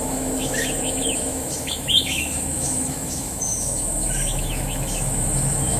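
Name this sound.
bulbul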